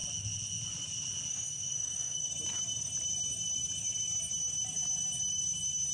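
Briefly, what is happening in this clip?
Steady, high-pitched insect chorus, a continuous ringing drone at an even level.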